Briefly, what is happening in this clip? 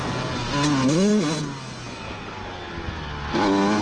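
Honda dirt bike engine revving hard and easing off as it is ridden around a motocross track.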